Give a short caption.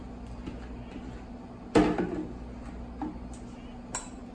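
Sliced golden beets sliding off a flexible plastic cutting sheet and dropping into a glass bowl: scattered light knocks and clinks.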